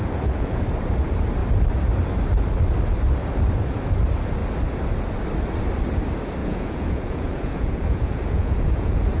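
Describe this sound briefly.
Pacific Ocean surf on a sandy beach: a continuous wash of breaking waves with a deep rumble, rising and falling in slow swells.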